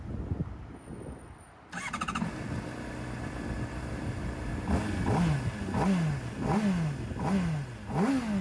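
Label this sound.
motorcycle engine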